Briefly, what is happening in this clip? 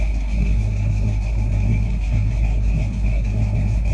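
A vehicle engine running steadily and evenly, with no revving.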